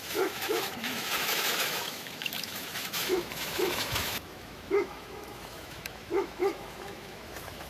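A dog barking, mostly two barks at a time, several times over. For the first four seconds or so there is also a rustling hiss with small clicks and splashes, which cuts off abruptly.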